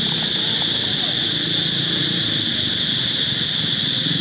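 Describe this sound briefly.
Steady, high-pitched buzzing of an insect chorus, unbroken throughout, over a faint low hum.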